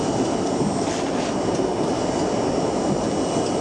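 New York City subway train running through a tunnel, heard from inside the car: a loud, steady rumble with a thin, steady high whine above it.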